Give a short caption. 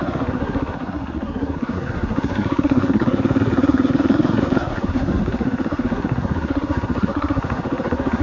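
Enduro dirt bike engine running as the bike rides at low speed over rough dirt track.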